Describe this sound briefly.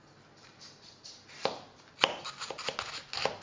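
Cleaver-style kitchen knife slicing a halved onion on a plastic cutting board.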